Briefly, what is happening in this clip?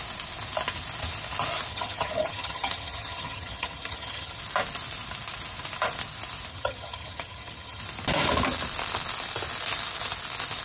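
Oil sizzling under pieces of boiled bamboo shoot in a nonstick frying pan, with frequent clicks and scrapes of metal tongs turning them against the pan.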